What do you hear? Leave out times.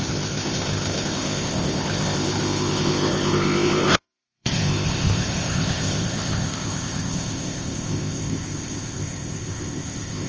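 Steady outdoor background noise with a low, even engine hum, like a motor vehicle running.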